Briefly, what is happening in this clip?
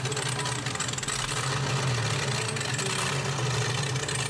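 Inboard engine of a classic wooden motorboat running steadily at idle speed.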